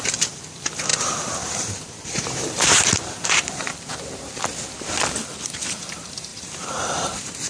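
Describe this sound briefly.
Footsteps on a sandy canyon floor.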